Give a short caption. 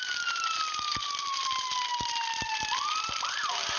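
An emergency siren sounding.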